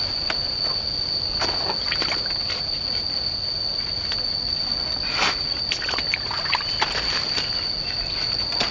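A steady high-pitched insect drone, typical of cicadas, with scattered rustles and clicks over it, most of them around five to seven seconds in.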